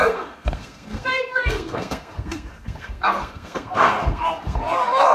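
Raised voices shouting and exclaiming during a scuffle, with scattered thuds of bodies and feet on the floor.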